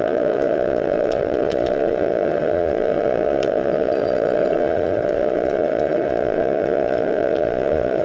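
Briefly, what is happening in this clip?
Underwater ambience of shallow sea water.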